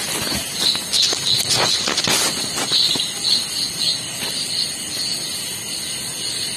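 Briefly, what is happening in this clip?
Crickets and other insects chirping in a dense, continuous chorus of quick repeated high chirps over a steady shrill. Now and then there is rustling and a few sharp knocks from someone moving through undergrowth.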